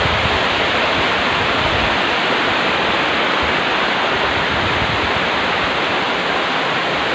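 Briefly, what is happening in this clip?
Steady rushing of a shallow river flowing over stones.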